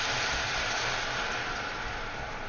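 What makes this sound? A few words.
sizzling pan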